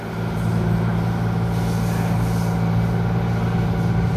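Excavator's diesel engine running, rising in level about half a second in and then holding a steady drone as the machine works.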